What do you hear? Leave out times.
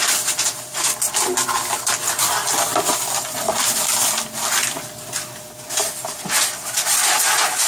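Irregular light clicks and rustles of pet rats climbing and scrabbling on the wire bars of a cage.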